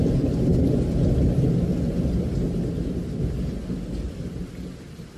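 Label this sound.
thunder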